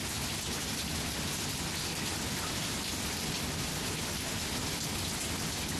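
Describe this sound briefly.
Steady heavy rain with small hail falling, scattered stones ticking on hard surfaces.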